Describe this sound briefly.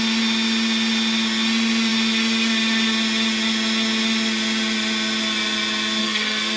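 Handheld rotary tool with a small burr bit running at a steady high speed, grinding into a 1:64 diecast metal truck body: a continuous high-pitched motor whine.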